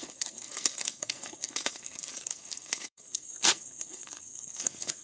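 Fresh green leaves rustling and crinkling as they are folded and bound tightly around a leaf-wrapped food packet, in irregular handling noises with a louder crackle a little over three seconds in.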